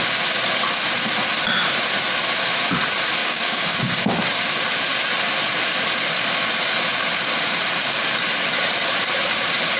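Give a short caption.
Chicken pieces and ginger strips sizzling in hot oil in a nonstick frying pan, a steady hiss, with a few short knocks of a utensil stirring and turning the food.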